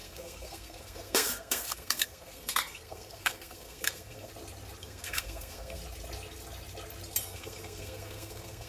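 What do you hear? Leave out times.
A metal utensil clinking and scraping against a stainless steel bowl and tray as wet pickled cucumber pieces are pushed out.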